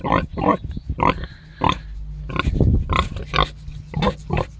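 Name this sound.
pig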